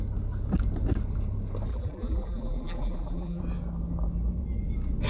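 Steady low engine and road rumble of a Chevrolet car heard from inside the cabin, with a couple of light clicks about a second in.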